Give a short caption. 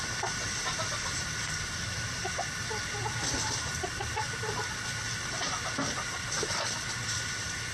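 Backyard hens clucking in short, scattered calls, with a few sharp clicks among them.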